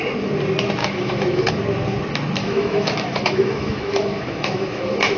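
Buttons on a handheld calculator being pressed one after another, a run of light, irregular clicks a few per second as a division is keyed in. The sharpest click comes near the end.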